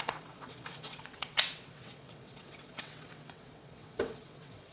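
Scattered small clicks and taps, the sharpest about one and a half seconds in, over a faint steady low hum.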